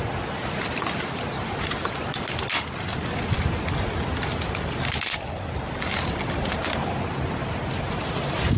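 Knife cutting and snapping dry wooden sticks: scattered sharp cracks and clicks, the loudest about two and a half and five seconds in, with a few dull thuds near the end.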